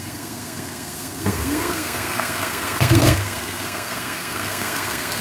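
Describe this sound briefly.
Chicken simmering in a pan with a steady hiss while liquid is poured in from a bottle.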